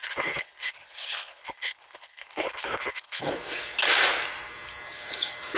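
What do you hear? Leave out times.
Bundled automotive wires of an engine wiring harness being handled on a wooden bench: four short, faint rustles and scrapes.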